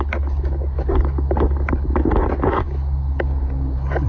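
A steady low hum under scattered short clicks and scuffs of footsteps and a handheld phone being moved.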